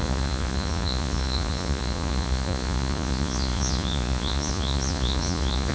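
Woodland ambience: a steady low rumble with a faint high steady tone, and a small bird singing a run of short chirps through the middle. Near the end come two sharp clicks, the second louder.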